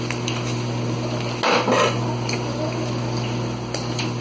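Steel scissors clinking as they are picked up off a hard table: one sharp clink about one and a half seconds in, a smaller one just after, amid quiet handling of ribbon and thread.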